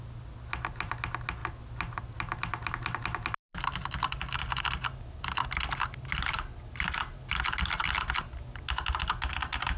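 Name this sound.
mechanical keyboard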